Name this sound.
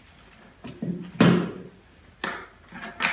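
drill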